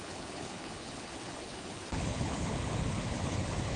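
Steady rush of flowing stream water. About two seconds in it cuts to a louder, fuller rush.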